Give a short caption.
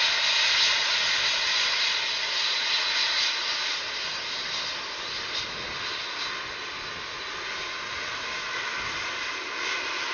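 Airbus A380's four jet engines whining at taxi power as the airliner rolls past, with a steady high whine over a rushing hiss.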